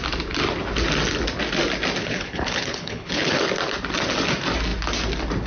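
Plastic bag crinkling and rustling as it is handled, in irregular crackles, loudest about three seconds in.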